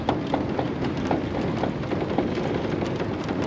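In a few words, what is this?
hiss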